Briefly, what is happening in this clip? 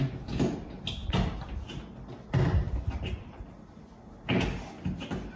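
A series of irregular knocks and clunks from a washer dryer's casing and fittings being handled, about six in all.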